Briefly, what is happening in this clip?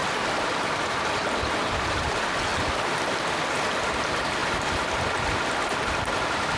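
Stream running steadily past an icy bank, an even rushing water noise.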